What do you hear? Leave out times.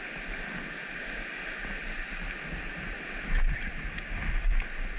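Steady rush of creek water.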